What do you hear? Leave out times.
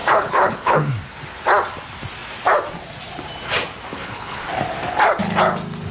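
A dog barking repeatedly, about a dozen short barks at uneven intervals.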